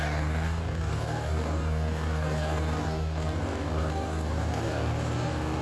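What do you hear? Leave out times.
Two tractors' three-cylinder diesel engines, a New Holland 3630 and a John Deere 5050 D, running hard under full load as they pull against each other in a tug of war.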